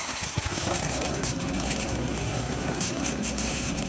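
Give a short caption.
Petrol lawn mower engine started with a battery-powered electric starter.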